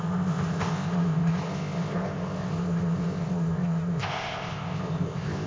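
Steady, loud hum of dairy processing machinery with a strong low tone. About four seconds in, a sudden loud hiss starts and fades away.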